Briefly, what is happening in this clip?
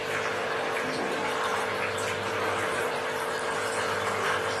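Water poured in a steady stream into a shallow plastic dish, splashing and trickling as the dish fills.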